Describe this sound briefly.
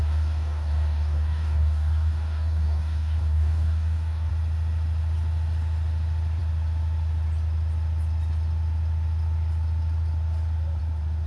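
Heavy diesel engine of earthmoving machinery running steadily, a constant deep drone.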